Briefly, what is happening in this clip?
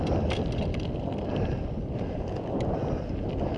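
Wind buffeting the microphone of a handlebar-mounted action camera, mixed with tyre rumble from a mountain bike rolling at speed.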